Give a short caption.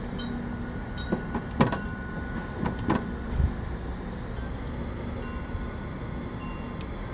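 A few light clicks and knocks.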